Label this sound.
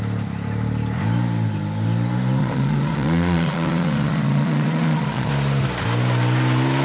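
UTV engine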